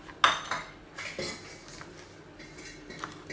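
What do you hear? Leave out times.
Chef's knife chopping leafy greens on a plastic cutting board: irregular knocks of the blade on the board.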